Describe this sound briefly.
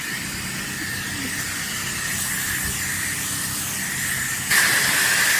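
Pressure washer jet hissing as it sprays water onto a car's painted trunk lid, washing off built-up grime.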